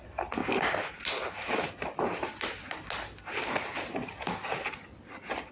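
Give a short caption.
Hands picking at and tearing the clear plastic packing tape and cardboard of a small shipping box.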